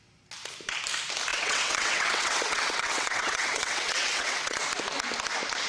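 Audience applause that breaks out about half a second in and keeps up as steady, dense clapping.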